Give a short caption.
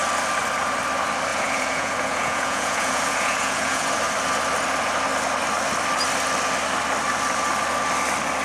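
Track Marshall 155 crawler tractor's diesel engine working steadily under load while pulling a six-furrow plough, with a steady high whine running through it and the sound slowly growing louder.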